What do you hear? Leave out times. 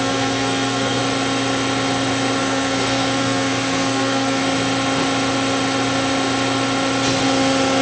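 Hydraulic system of a 795-ton up-acting compression molding press running with a steady whine as the press closes in an auto cycle and builds tonnage.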